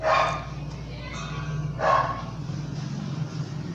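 A dog barking twice in the background, two short barks about two seconds apart, over a steady low hum.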